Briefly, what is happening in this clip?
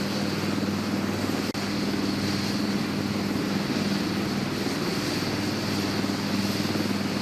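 Bell AH-1Z Viper and UH-1Y Venom helicopters running on deck with rotors turning. Their turbine engines whine and the rotors sound over them, steady and unchanging throughout.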